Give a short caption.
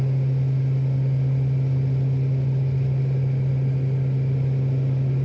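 Turboprop airliner's engines and propellers at takeoff power, heard inside the cabin.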